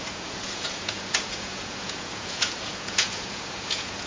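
Cardstock sliceform pieces being woven through their slots by hand: a handful of small, sharp clicks and ticks from card and fingernails at irregular moments, over a faint steady hiss.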